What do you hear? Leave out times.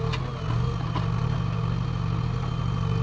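JCB 3DX backhoe loader's diesel engine running steadily as the machine works, its pitch shifting now and then, with a steady whine over it and a few sharp clanks.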